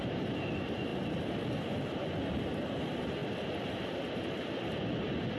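Loud, steady rushing roar of wind and heavy breaking surf, an even noise with no distinct strokes or tones.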